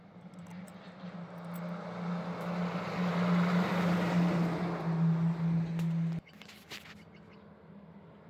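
Diesel log truck, a Kenworth tractor carrying its trailer, driving past close by: engine and tyre noise builds over a few seconds, is loudest around the middle, and cuts off abruptly about six and a half seconds in.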